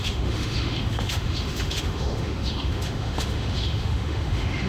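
Tabby cats biting and chewing grilled meat off a wooden skewer: scattered sharp clicks of teeth and meat, over a steady low rumble, with faint short high chirps, likely birds.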